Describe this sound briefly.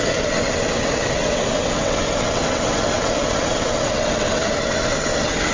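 Handheld hair dryer running, blowing on a wet husky puppy's fur: a steady hiss.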